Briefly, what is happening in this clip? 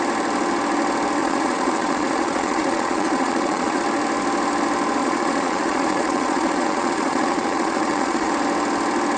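An 8mm film projector running with a steady mechanical whir and hum.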